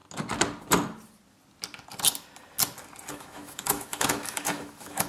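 Mechanical clicks and clunks of a key turning in a newly fitted euro cylinder lock on a uPVC door, working the door's locking mechanism as the lock is tested.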